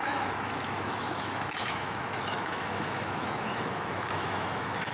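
Outdoor roller hockey play: a steady wash of rink noise with two sharp clacks, one about one and a half seconds in and a fainter one near the end.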